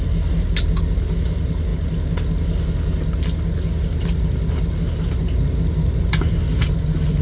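Truck engine idling steadily, a low drone heard from inside the cab, with a few faint sharp clicks.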